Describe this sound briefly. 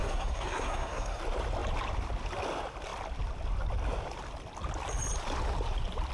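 Wind buffeting the microphone, with small waves lapping at a rocky lake shore.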